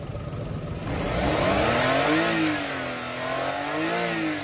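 Suzuki K6A three-cylinder engine idling, then revved by hand at the throttle body. The pitch climbs, dips slightly, peaks a second time about four seconds in, and starts falling back toward idle. The owner finds it strong and free of vibration or odd noises.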